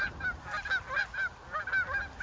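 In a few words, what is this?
goose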